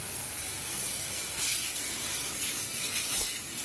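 Water spraying steadily from a hose wand onto a van's engine, a continuous hiss of spray with a low hum underneath.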